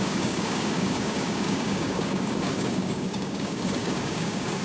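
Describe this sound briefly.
Range Rover P38 driving on a snowy, slushy road on BFGoodrich Mud-Terrain KM2 tyres, heard from inside the cabin: a steady mix of engine hum and tyre and road noise.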